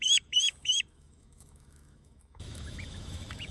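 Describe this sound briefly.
Domestic duckling peeping close up.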